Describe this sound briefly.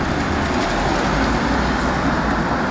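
Steady outdoor street ambience: an even hiss with no distinct events and no change in level.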